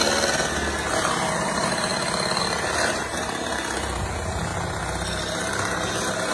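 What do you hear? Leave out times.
Electric hand mixer running steadily, its beaters whipping cream cheese icing in a glass bowl as an extra cup of powdered sugar and a little milk are beaten in.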